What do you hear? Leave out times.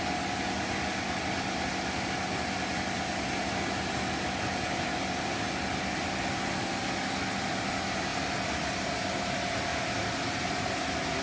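Cast stretch film extrusion line running: a steady whir of machinery with a few constant tones from its motors and drives, holding one level throughout.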